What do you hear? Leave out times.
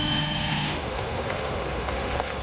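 Steady high-pitched drone of forest insects such as cicadas, in several tones at once with a lower hum beneath.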